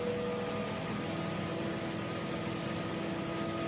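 Small single-seat coaxial helicopter's engine running hard at about 5000 rpm with its twin rotors spinning. It makes a loud, steady drone with whining tones in it, and the main whine drops to a lower pitch about a second in.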